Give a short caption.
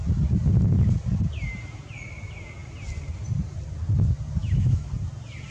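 Wind buffeting the microphone, a low rumble rising and falling in gusts.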